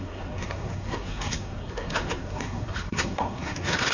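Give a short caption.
Angle grinder with an abrasive sanding disc running steadily while sanding rust off a metal refrigerator panel.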